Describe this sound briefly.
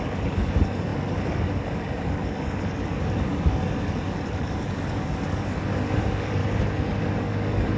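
Honda Forza 300 scooter's single-cylinder engine running at a steady cruise while riding, mixed with even road and wind noise.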